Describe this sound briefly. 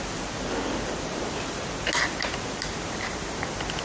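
Sharp plastic clicks and taps as a small wired cable connector is handled and pressed into a port on a Pixhawk flight controller.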